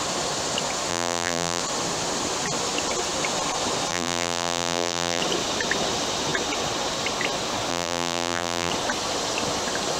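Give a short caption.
Tiny spring trickling out of a bank and over rocks: a steady hiss of running water with small high plinks scattered all through.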